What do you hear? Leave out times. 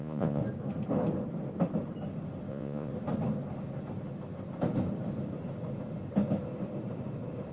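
JR West 221 series electric train running at speed.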